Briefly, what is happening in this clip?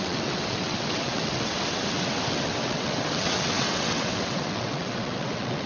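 Ocean surf breaking on a sandy beach, heard as a continuous, even rushing noise.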